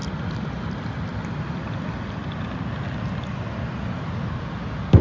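Steady rushing noise of beach surf, with one sharp knock about four and a half seconds in that is the loudest sound.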